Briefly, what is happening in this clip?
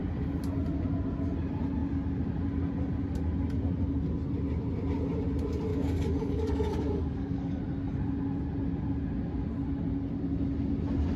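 Bombardier Innovia ART 200 light-metro train running: a steady hum over rumbling wheel-on-rail noise.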